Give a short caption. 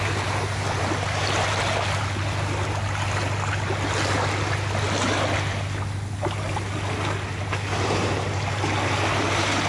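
Small, gentle waves lapping and washing up on a sandy shore in repeated soft surges.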